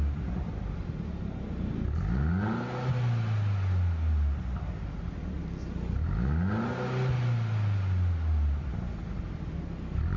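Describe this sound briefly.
Mercedes-Benz W205 C250/C300 engine heard through a TNEER aftermarket exhaust, revved repeatedly.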